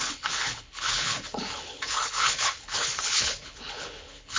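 A pastel stick dragged across paper in a quick, irregular series of scratchy strokes, about two or three a second, as marks are laid down over the painted surface.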